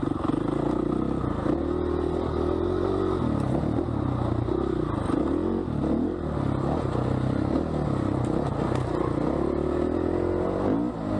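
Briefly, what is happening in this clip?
KTM 500 EXC enduro bike's single-cylinder four-stroke engine under riding load, its pitch rising and falling as the throttle is opened and shut, with rattling and clatter from the bike over rough ground.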